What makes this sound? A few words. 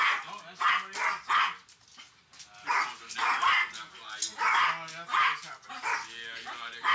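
dog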